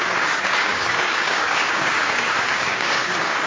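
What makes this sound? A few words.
applause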